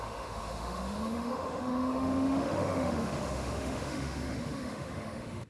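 Garbage truck's diesel engine running as it drives along the street, its pitch rising about half a second in, holding, then falling away. The sound cuts off suddenly near the end.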